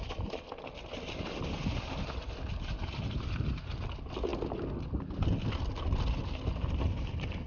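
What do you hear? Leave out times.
2018 Giant Stance 2 mountain bike being ridden over a dirt trail: steady tyre crunch and rattle, with wind rumbling on the microphone.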